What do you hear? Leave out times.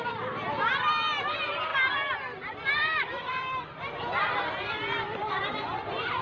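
A crowd of children's voices shouting and calling out together, many overlapping.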